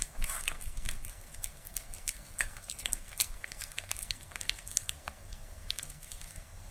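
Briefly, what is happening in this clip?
A Pomeranian chewing and crunching a crispy air-fried chicken cheese cutlet, with a rapid run of sharp crackling crunches.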